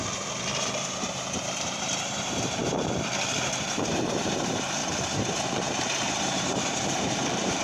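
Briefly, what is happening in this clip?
Engine of a small seat-type rice/wheat harvester with binder running steadily as it cuts and ties the crop, growing louder as the machine comes closer. A few sharp knocks stand out over the engine.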